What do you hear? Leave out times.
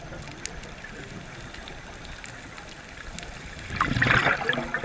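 A scuba diver breathing through a regulator underwater: short hissing inhalations alternate with longer bubbling, gurgling exhalations, a few breaths in all.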